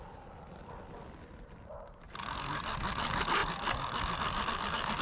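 Baitcasting fishing reel being cranked to reel in line, a fast steady ratcheting clicking that starts suddenly about two seconds in.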